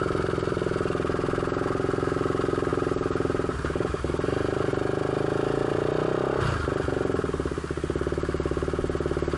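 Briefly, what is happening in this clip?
Sport motorcycle engine running at low speed while riding slowly.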